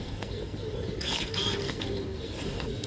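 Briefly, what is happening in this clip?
Battery-powered electric pruning shears cutting apple water sprouts.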